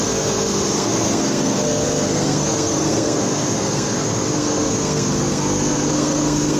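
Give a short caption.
Grain mill machinery running: a steady mechanical drone with several held hum tones and a high hiss.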